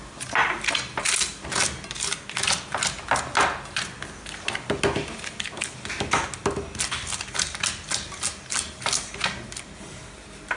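A spoon clicking and scraping as mayonnaise is scooped from a small bowl and spread over a rumali roti on a plate. It makes a run of irregular sharp clicks, a few a second, and two of them stand out.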